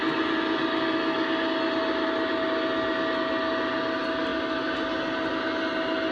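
O scale model freight train running on the track: the intermodal spine cars' wheels rolling steadily under a continuous drone from the Lionel Legacy SD90MAC's sound system. A steady higher tone in the drone stops just before the end.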